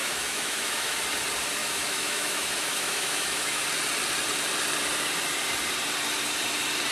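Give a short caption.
Several robot vacuum cleaners running at once on a hardwood floor.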